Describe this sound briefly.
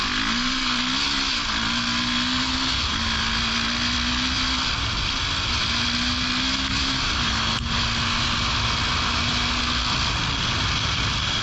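Off-road rally motorcycle engine under way on a gravel trail.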